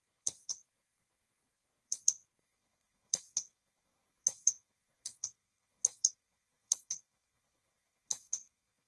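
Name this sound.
computer clicks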